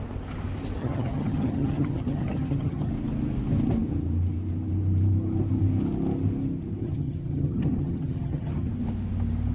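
A 4x4's engine working hard, heard from inside the cabin as it drives through shallow river water. The engine note gets louder and climbs a little from about four seconds in, then eases off again near seven seconds.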